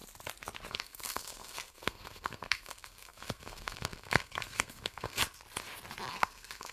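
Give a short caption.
A yellow package's wrapping being torn open and crinkled by hand, with dense, irregular crackles and rips.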